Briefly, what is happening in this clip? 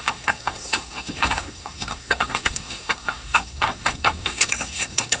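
Machete chopping green bamboo.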